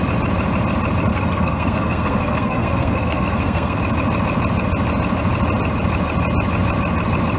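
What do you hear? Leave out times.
Scania R420 truck's six-cylinder diesel engine running steadily while its truck-mounted hydraulic crane is worked, with a steady high whine over the engine.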